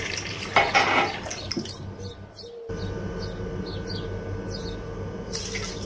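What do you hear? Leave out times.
Milk poured into an empty stainless-steel pot.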